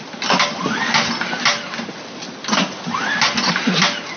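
Petrol lawnmower engine being cranked without catching: two short attempts, each a brief whir that rises and falls with sharp clicks, about a second in and again near three seconds.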